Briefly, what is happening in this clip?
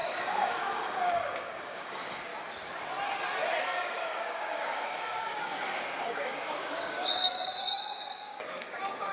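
Live indoor handball play in a hall: the ball bouncing on the wooden court and players' shouts echoing.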